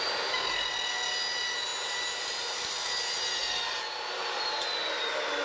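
Evolution S355MCS 14-inch metal-cutting chop saw running with its carbide-tipped thin-steel blade, making a miter cut through thin-wall round steel tubing about a millimetre thick. Its steady high whine starts falling about four and a half seconds in as the blade winds down.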